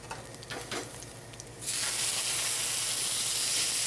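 Wet fettuccine dropped from the pasta water into a hot stainless steel sauté pan of rendered bacon fat and garlic: a loud sizzle starts suddenly about two seconds in and then holds steady. Before it, a few light clicks of utensils.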